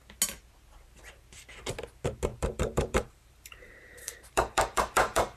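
Black cardstock being tapped against a plastic tray to knock off excess white embossing powder: a single click, then two quick runs of light taps, the second louder near the end.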